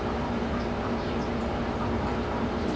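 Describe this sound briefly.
A steady low mechanical hum made of several constant tones, like a motor or appliance running, with a few faint ticks.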